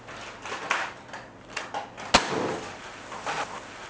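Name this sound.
BB pistol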